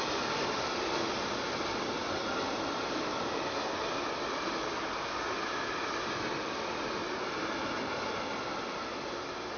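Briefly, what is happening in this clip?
Freight train of tank wagons rolling past: a steady rumble and rush of wheels on rail, slowly getting quieter as the train goes by.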